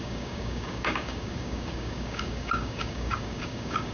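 Small Phillips screwdriver backing the motherboard screws out of an HP Chromebook G4 laptop: one sharp click about a second in, then light, even ticks about three a second as the driver turns.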